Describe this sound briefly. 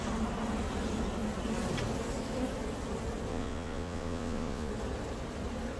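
Asian honey bees (Apis cerana) buzzing steadily, a colony swarming over the combs of an opened wooden hive box.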